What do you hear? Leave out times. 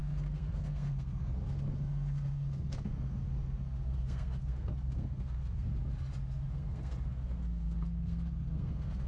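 Jeep engine running low and steady as it crawls down a rocky off-road trail, its drone shifting a little in pitch, with scattered knocks and clatter from the tyres and suspension over rock.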